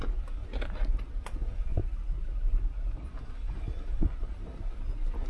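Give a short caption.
Car driving over a rough, rocky unpaved road: a steady low rumble with irregular knocks and thuds as the car jolts and strikes stones, a loud 'thak thak' knocking.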